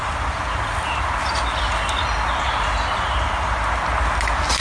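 Low wind rumble on the microphone with faint handling noise, then a few sharp clicks near the end as a hard plastic phone case and its carabiner are handled.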